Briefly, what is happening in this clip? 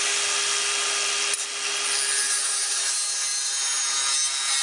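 Angle grinder running steadily with a cut-off wheel, cutting through the thin sheet-steel brake dust shield at a car's rear hub to clear room for a big-brake caliper bracket. It is a steady high whine over a grinding hiss.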